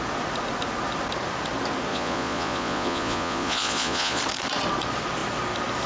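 Scissors snipping open a foil-lined Popin Cookin powder packet: a quick run of crisp snips and crackles about halfway through, then a single click near the end.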